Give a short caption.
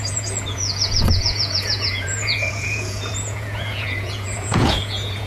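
Small hand-worked pieces of a miniature model being handled.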